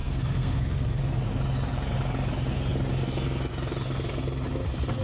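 Sikorsky S-64 Air-Crane heavy-lift helicopter flying with a transmission-tower section slung beneath it: a steady, deep rotor beat over turbine noise. A run of sharp clicks comes in near the end.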